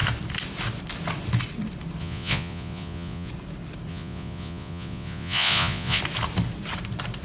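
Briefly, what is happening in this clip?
Thick slime, softened with lotion, being squeezed and stretched by hand, giving off sharp crackling clicks and pops.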